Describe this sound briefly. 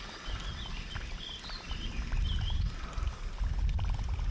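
Outdoor ambience on open water.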